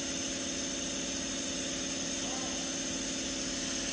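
Polyurethane foam spraying machine running steadily, a constant mechanical hum with several steady tones and no change in pitch or level.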